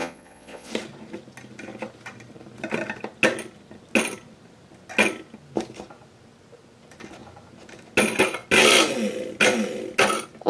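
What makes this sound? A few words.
wire handling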